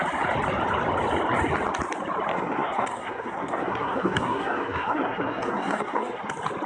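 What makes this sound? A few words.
floodwater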